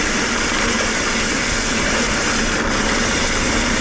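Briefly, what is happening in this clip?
Mountain bike rolling fast downhill on a dirt singletrack trail: a steady rush of wind on the microphone and tyre noise.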